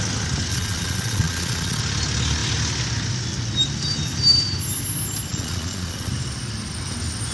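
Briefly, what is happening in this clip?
Motorcycle engine of a tricycle running as it creeps through slow traffic, mixed with the steady noise of the surrounding vehicles.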